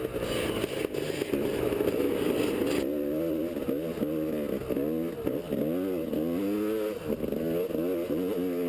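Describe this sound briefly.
Two-stroke dirt bike engine heard close up, revving up and down over and over as the throttle is opened and closed, with dull knocks now and then.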